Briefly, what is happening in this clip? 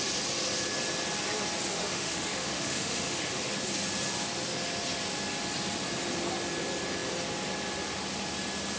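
Heavy forging-shop machinery running with a steady rumble and hum.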